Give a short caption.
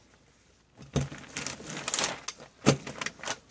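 A brayer, paper and plastic sheeting being handled on a craft table: irregular clicks and knocks with short rustles.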